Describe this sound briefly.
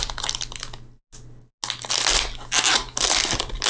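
Foil wrapper of a 2022 Playbook Football trading-card pack being torn open and crinkled by hand.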